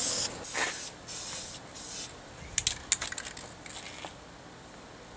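Aerosol can spraying clear acrylic finish in a few short hissing bursts, followed by a few faint clicks.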